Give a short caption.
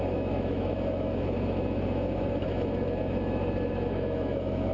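International tractor's engine running steadily under load, driving a rear PTO rotary tiller whose tines churn through the soil.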